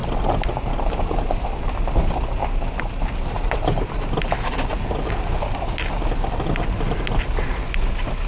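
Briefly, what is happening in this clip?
Stones and gravel crunching and clicking under the tyres of a VW T3 Syncro van crawling slowly over a rocky track, over the low rumble of its engine. A few sharper stone clicks stand out among the crackle.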